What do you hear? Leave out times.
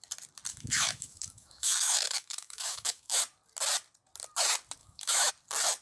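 Adhesive tape being pulled off its roll in a quick series of short, high, noisy strips, about fifteen pulls in a row.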